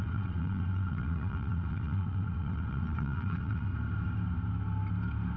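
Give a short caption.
Off-road vehicle engine running at a steady pace while riding a trail, with a thin steady whine above the low engine note.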